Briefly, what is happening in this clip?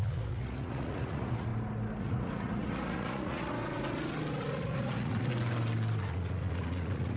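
Piston-engined propeller aircraft flying overhead, a steady engine drone whose note falls in pitch each time one passes, several times over.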